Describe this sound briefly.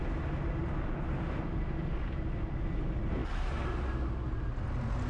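Moving bus heard from inside.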